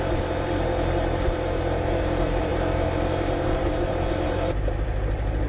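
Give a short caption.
Honda CBR600 sport bike's inline-four engine accelerating through the gears.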